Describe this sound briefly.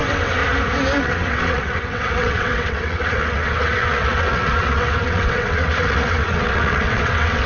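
Honeybees buzzing steadily as they fly in and out of and crowd around a hive entrance.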